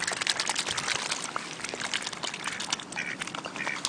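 Mute swans feeding at the water's edge, bills dabbling and sifting in the shallow water: a dense, irregular run of small wet clicks and slurps.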